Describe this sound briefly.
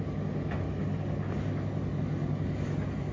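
Indesit IDC8T3B condenser tumble dryer running: a steady low hum from the motor and turning drum, with scattered light clicks through it.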